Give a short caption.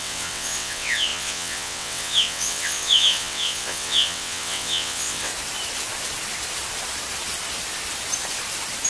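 Steady rain falling on the forest canopy, an even hiss.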